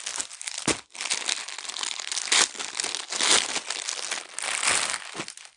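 Clear plastic packaging crinkling and rustling as packed suit sets are handled and pulled open, with a sharp snap about half a second in.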